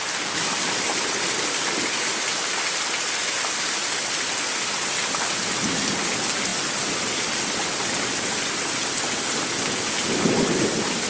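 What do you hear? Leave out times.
Thunderstorm: steady rain hissing throughout.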